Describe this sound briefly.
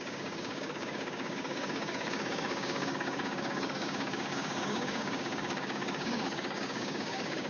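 Concrete pan mixer driven by a tractor's PTO shaft running steadily, its steel paddles churning a dry sand and cement mix in the steel pan over the sound of the tractor engine.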